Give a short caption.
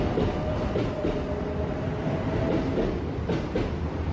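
Kintetsu 1620 series electric train pulling out and passing close by as it gathers speed. Its wheels clack over the rail joints in quick pairs, several times over, above a steady running noise and whine.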